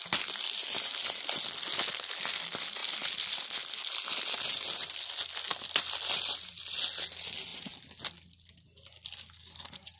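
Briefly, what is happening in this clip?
Plastic shrink-wrap being torn and peeled off a DVD case. Scattered crackles and clicks come first.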